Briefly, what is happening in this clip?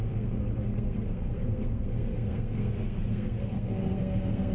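John Deere 9770 combine running under harvesting load, heard from inside its cab: a steady machine drone with a strong hum.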